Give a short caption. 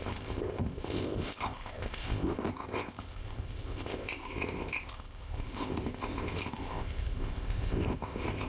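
Close-miked chewing and wet mouth sounds of a person eating soft tiramisu cake by the spoonful, a steady run of many small irregular smacks and clicks.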